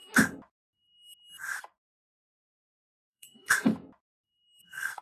GIRARD Melissa 2020 2021 souffle
I create this sound with everyday objects ! It sounds mechanical and I love it.
Step by step :
- I recorded the sound of my inhaler
- I recorded a zip
- I duplicated it and slow it down
- I added the sound of a piece of metal against a mug
- I reversed all this sound
zip, pulling, pushing, draught, grind, industrial, metallic, zipper, robotic, acceleration, factory, push, mechanical